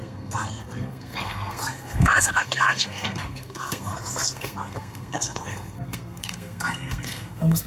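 Hushed whispering close to the microphone, with soft handling noises and one sharp knock a little over one and a half seconds in.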